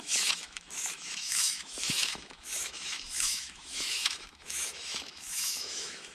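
Fly line being stripped and cast, hissing through the rod guides and the hand in a run of short, dry swishes, about one or two a second, with a few faint clicks.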